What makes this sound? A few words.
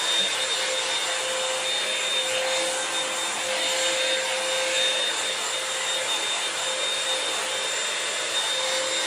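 hair dryer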